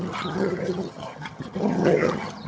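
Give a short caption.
Two huskies play-fighting, growling and grumbling at each other in irregular bursts.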